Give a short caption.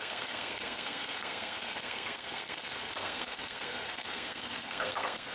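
Wheat-flour pakoras deep-frying in hot oil in a pan: a steady sizzle with scattered sharp clicks and pops.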